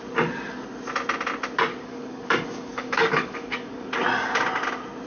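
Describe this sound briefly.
Irregular light knocks, clicks and scrapes of gloved hands handling copper water pipe and fittings among wooden floor joists, over a steady low hum.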